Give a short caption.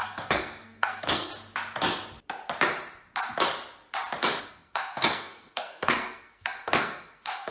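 Table tennis ball in a fast solo rally against a thin MDF rebound board.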